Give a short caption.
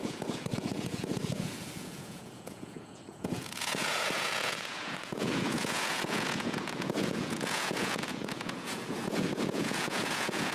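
Wolff 'The Throne' 346-shot double fan-shaped firework compound firing in rapid volleys: a dense stream of launch shots and bursting stars.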